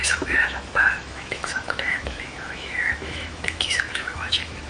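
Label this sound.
whispering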